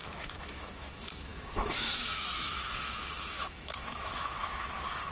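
Baitcasting fishing reel being cast: a sharp click, then the spool whirring for about two seconds as line pays out, then another sharp click as the reel is engaged.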